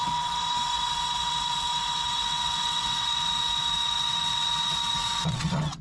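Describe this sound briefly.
DeWalt 20V XR cordless drill running in two long, steady spells, boring into the truck bed's sheet metal through the outlet's mounting holes.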